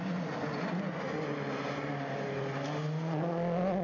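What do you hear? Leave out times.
Rally car engines at high revs as cars pass one after another on a special stage.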